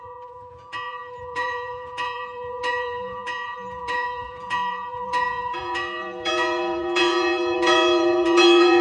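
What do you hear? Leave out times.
Two swinging bronze church bells ringing in full peal.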